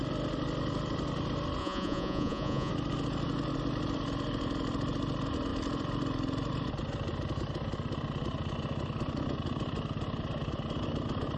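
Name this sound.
dirt bike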